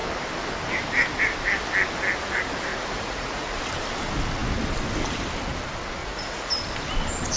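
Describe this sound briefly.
Ducks calling over a steady background hiss.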